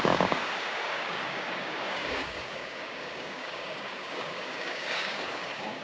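Gentle surf washing steadily on a rocky shore, a soft even rush that swells slightly a couple of times.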